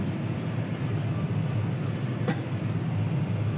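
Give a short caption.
Steady drone of a John Deere tractor engine heard from inside the cab while working.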